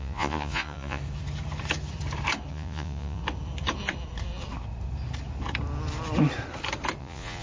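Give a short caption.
Metal clinks, clicks and scrapes of new brake shoes and their stiff return springs being worked onto an ATV drum-brake backing plate, over a steady low rumble.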